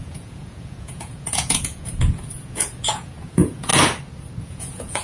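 Scissors cutting through a sheet of adhesive rhinestone wrap: a scattered run of short snips and clicks, the loudest a little after three and a half seconds in.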